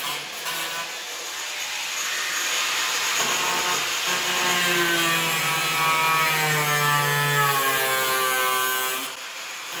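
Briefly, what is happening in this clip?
Four-inch angle grinder with a cutoff wheel cutting through the metal of a car door: a loud, sustained whine whose pitch wanders up and down as the disc bites into the cut.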